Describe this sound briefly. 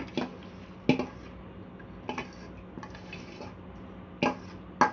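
Metal dish knocking and scraping against the rim of an aluminium pot as soaked rice is tipped into boiling water.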